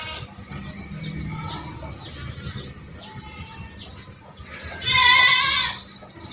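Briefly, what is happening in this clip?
Two wavering animal cries.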